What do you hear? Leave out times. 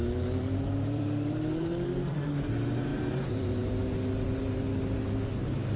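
Suzuki Bandit 1200's inline-four engine heard from the rider's seat, running at a steady cruise with wind and road noise.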